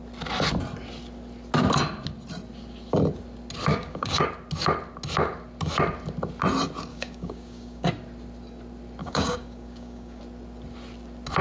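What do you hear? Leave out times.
Chef's knife chopping raw potato on a wooden cutting board.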